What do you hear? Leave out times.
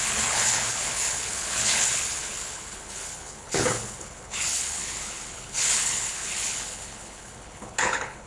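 Kambu (pearl millet) dosa batter sizzling as it is poured onto a hot, greased dosa tawa and spread in circles with a metal ladle.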